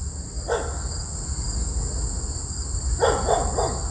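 A quiet pause with a steady high-pitched background tone running throughout. Faint mumbled speech comes about a second in and again near the end.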